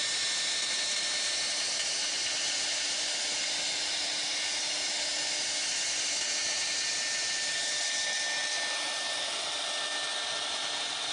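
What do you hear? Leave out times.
CNC router spindle cutting a relief carving into a wooden board: a steady high whine and cutting noise.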